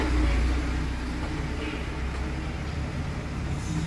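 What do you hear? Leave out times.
Truck engine running with a steady low rumble while creeping through slow street traffic.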